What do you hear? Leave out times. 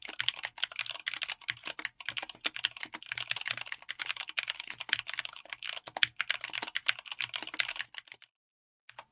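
Mechanical keyboard with Cherry MX Black Clear-Top linear switches, MT3-profile PBT keycaps, an FR4 plate and an aluminium case, typed on fast in a steady run of key clacks.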